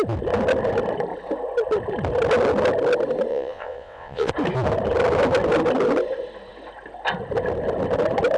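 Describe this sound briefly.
Underwater bubbling and gurgling from a cage diver's regulator breathing, heard through the GoPro's housing.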